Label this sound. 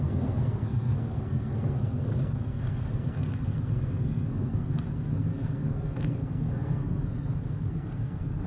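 airplane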